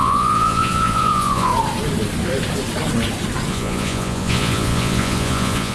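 A flamingo giving one drawn-out call of about two seconds, rising slightly and then falling in pitch, over a steady rush of running water.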